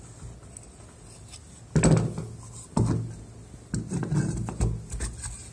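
A plastic dental duplicating flask being taken apart by hand, the red plastic sleeve with its silicone mould coming off the base. Its parts knock and rub together, loudest about one and a half and two and a half seconds in, then a longer stretch of rubbing and clicks from about three and a half seconds in.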